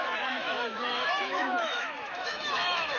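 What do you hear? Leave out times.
Many voices talking and calling out over one another at once, with no single clear speaker: sideline chatter and shouting at a soccer game.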